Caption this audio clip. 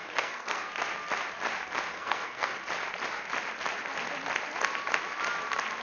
Enthusiastic audience cheering at the end of a show, recorded in a medium sized theatre hall located in Rueil-Malmaison (suburb of Paris, France).
Recorded in November 2022 with a Centrance MixerFace R4R and PivoMic PM1 in AB position.
Fade in/out applied in Audacity.